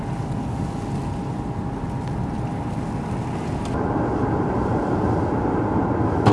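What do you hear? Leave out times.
Steady vehicle noise with a faint constant hum.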